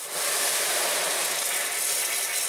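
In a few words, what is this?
pouring granules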